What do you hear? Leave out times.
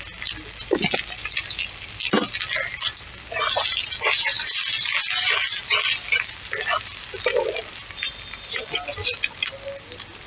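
Eggs frying in oil in a black kadai, with a crackling sizzle that swells and fades in several spells. A metal spatula scrapes and taps against the pan as the eggs are scrambled.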